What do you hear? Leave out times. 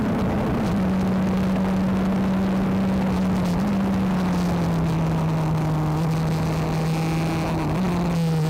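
Racing car engine heard from the open cockpit at full throttle.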